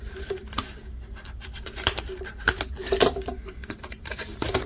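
Clear plastic zip-pouch cash envelopes in a ring binder being flipped through and handled: soft plastic rustling with scattered light clicks.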